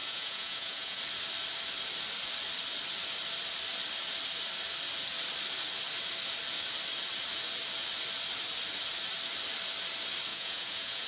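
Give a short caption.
Steady hiss of the air blow on a diamond-coated R3 ball end mill as it mills a pocket into 90 HRA cemented carbide at 20,000 rpm, with a faint steady whine beneath the hiss.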